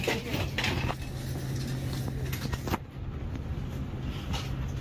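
Steady low hum of a parked Airbus A330-200's cabin, its ventilation air running, with a few light rustles and knocks in the first second or so. The hiss above the hum thins out about three seconds in.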